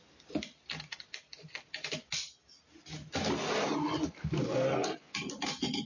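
Light clicks and taps from a utility knife and handling on a tabletop. About three seconds in comes a long, loud rasping rip of wide adhesive packing tape pulling free, followed by a few more clicks.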